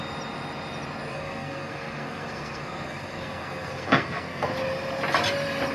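JCB 3DX backhoe loader's diesel engine running steadily while the backhoe works. Sharp knocks come about four seconds in and again around five and a half seconds in, and a steady tone sets in after the first knock.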